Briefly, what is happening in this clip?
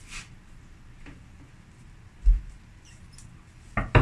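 Plastic rolling pin rolling over a log of bread dough on a worktop, with scattered soft knocks and clicks as the pin is set down, pushed and lifted.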